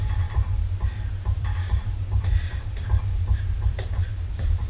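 Trainers tapping and thudding on a wooden floor in a repeated, slightly uneven rhythm as a person hops from foot to foot in a Heisman knee-drive exercise.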